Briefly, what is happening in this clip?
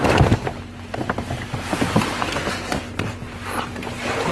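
Handling noise from a phone being moved about by hand.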